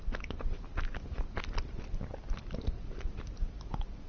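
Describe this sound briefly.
Close-miked chewing and biting of halva: a continual run of small crunches and wet, sticky mouth clicks.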